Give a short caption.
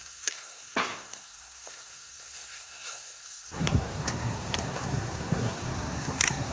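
Pearl-millet adai shallow-frying in oil in a black iron pan, sizzling steadily, with short clicks and scrapes of a steel spatula against the pan as the adai are lifted and turned.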